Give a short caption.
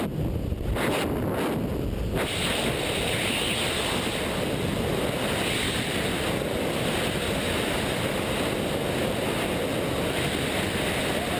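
Freefall wind rushing over a GoPro camera's microphone during a tandem skydive.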